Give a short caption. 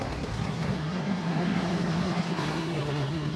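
Ford Jubilee tractor's four-cylinder gasoline engine running steadily.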